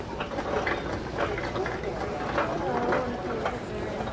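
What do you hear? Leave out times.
A store cart rolling over a concrete floor, its wheels and frame giving irregular rattles and clicks throughout.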